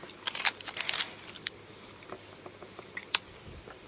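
Eating an Oreo chocolate bar: a run of short, sharp crackles and clicks in the first second and a half, then a few sparser ones, with a last sharp one about three seconds in.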